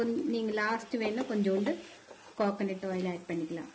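A person's voice speaking in short phrases.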